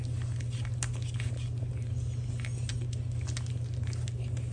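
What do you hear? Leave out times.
Week-old French bulldog puppies nursing: irregular wet suckling and smacking clicks over a steady low hum.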